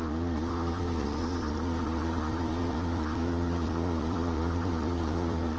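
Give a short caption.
Small boat's engine running at steady revs, a constant low drone with an even pitch.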